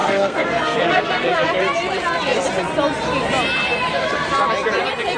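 A crowd of fans chattering, many voices talking over one another at close range, with no single voice standing out.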